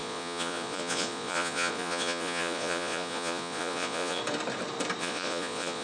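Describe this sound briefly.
Screws being backed out of a metal UPS battery case and metal parts handled: scattered sharp clicks and taps.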